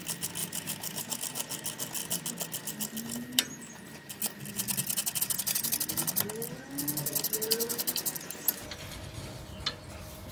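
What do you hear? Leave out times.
Ratchet wrench clicking in rapid, even strokes as it runs in the mounting bolts of a new ride-height sensor on a Range Rover L322's front suspension.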